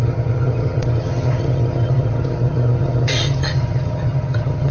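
A steady low hum with a faint constant higher tone, and one brief faint click a little over three seconds in.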